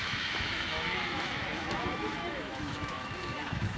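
Indistinct voices of people talking in the background, no words clear, over a low irregular rumble.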